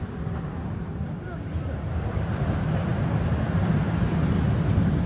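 Sea waves breaking and washing on a beach, the surf swelling louder over the second half, with wind rumbling on the microphone.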